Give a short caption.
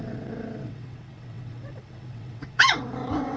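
English springer spaniel puppies growling and yipping at each other in play, in four short bouts.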